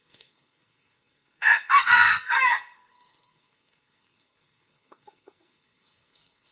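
Red junglefowl rooster crowing once about one and a half seconds in: a short, clipped crow in three or four quick parts. A few faint clucks follow about four and a half seconds in.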